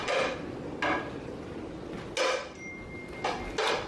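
Dishes and serving utensils clinking: a handful of short, sharp clinks and knocks spread unevenly over a few seconds.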